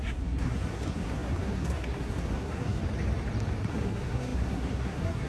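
Steady rain falling on wet paving, an even hiss with a few faint ticks of drops.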